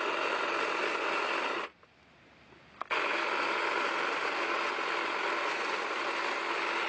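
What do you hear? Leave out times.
Black+Decker 18V cordless hedge trimmer running, its blade buzzing steadily as it cuts through thin stems.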